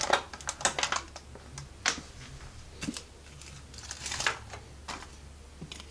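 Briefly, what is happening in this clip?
Lego Technic pneumatic garbage truck's rear packer mechanism working: plastic parts clicking and rattling irregularly as the packer blade sweeps plastic wrappers into the hopper.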